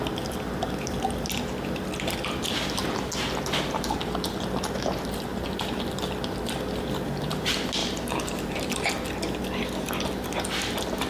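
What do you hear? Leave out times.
Mini whoodle licking and smacking its lips and jaws on a sticky mouthful of peanut butter: irregular wet clicks and smacks throughout.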